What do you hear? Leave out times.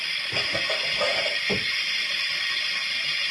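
Plastic toy-kitchen faucet handle being turned back and forth, giving small runs of light clicks and taps.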